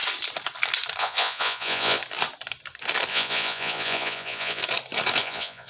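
Small clear plastic bag crinkling as it is opened and handled, a dense run of crackles that thins out and gets quieter near the end.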